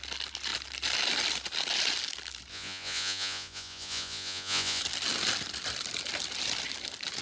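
Clear plastic packaging bag crinkling as it is opened and handled, with a run of short, irregular crackles, loudest about one and a half seconds in.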